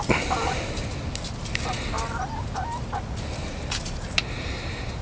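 Domestic hens clucking softly now and then, a few short calls over near silence, with scattered faint clicks.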